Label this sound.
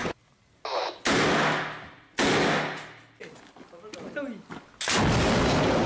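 gunfire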